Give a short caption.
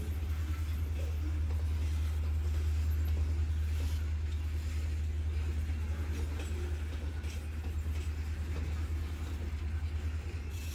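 Florida East Coast Railway freight train's hopper cars rolling past, a steady low rumble of wheels on the rails with a few faint clicks.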